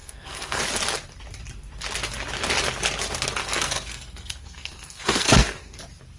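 Plastic crinkling and rustling: clear plastic-wrapped packs of yarn and a black plastic bin bag being handled, in on-and-off bursts. A single loud thump about five seconds in, then a louder rustle near the end.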